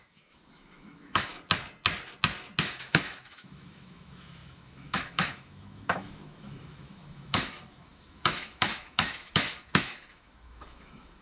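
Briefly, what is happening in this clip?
Claw hammer driving nails into timber.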